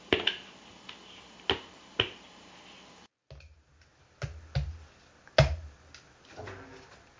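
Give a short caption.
Scattered light knocks and clicks of hard plastic as an electric mini chopper's bowl, lid and motor unit are handled and fitted together.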